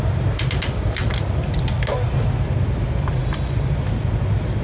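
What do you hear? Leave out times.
Scattered sharp clicks and taps of a cordless drill's plastic housing being handled and pried apart.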